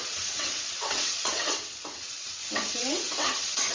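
A spatula stirring and scraping a thick tomato-and-spice masala in a steel kadhai, irregular scrapes over a steady sizzle of frying oil: the masala being fried until the raw tomato is cooked out.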